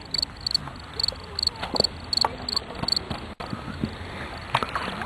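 An insect chirping in an even rhythm, roughly three short high chirps a second, stopping a little after two and a half seconds in, over quiet outdoor background.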